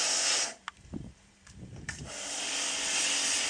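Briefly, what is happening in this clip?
Pressure-washer wand jetting water into the pool, a steady hiss and splash as it blasts slime off the pool floor.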